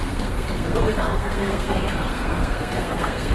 Minquan West Road Station, Taipei City - soundwalk
walking in the Minquan West Road Station, Sony PCM D50 + Soundman OKM II
台北捷運中和線, 16 July 2013